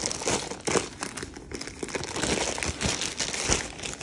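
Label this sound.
plastic bag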